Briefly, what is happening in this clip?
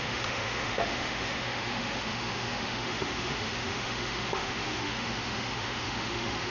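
A spoon knocks and scrapes against cookware a handful of times while rice and masala are layered into a biryani pot.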